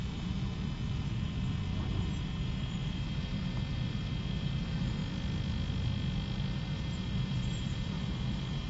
Soundscapes > Other
A recording of an air conditioning unit from outside, Close up.
air, conditioning, hum, machine, mechanical, noise, outdoor